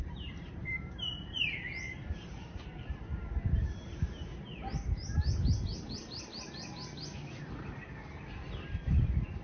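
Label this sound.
birds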